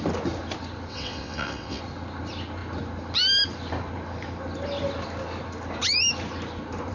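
Canary giving three short rising call notes about three seconds apart, over a faint low hum.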